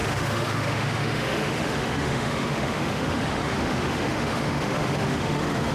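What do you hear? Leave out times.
Street traffic noise: a steady engine hum and road noise with voices mixed in.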